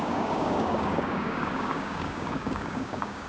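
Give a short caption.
A car driving past and over a railway level crossing.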